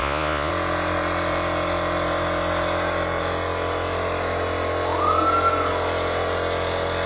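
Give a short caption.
Air compressor running with a steady motor whine and hum, supplying air to a spray gun for lacquering wood.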